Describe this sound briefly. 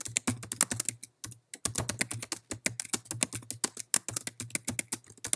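Typing on a computer keyboard: quick runs of keystrokes in irregular bursts.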